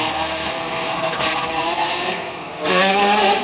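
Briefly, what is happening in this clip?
Several motorcycle engines running and revving together as three bikes circle inside a steel-mesh globe cage, their pitches wavering up and down.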